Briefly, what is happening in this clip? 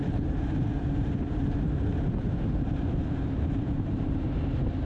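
A road vehicle travelling at speed: a steady engine drone over continuous road noise.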